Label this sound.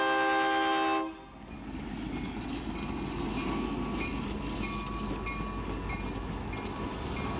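locomotive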